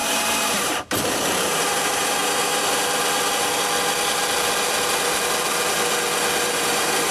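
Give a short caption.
Electric helm steering motor, a gutted portable drill's motor, running with a steady whine as it swings the outboard through its linkage.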